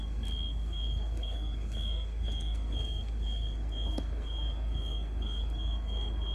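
Audible pedestrian-crossing signal repeating a short high beep about two and a half times a second, quickening to about three times a second some four and a half seconds in, over a low steady rumble of traffic.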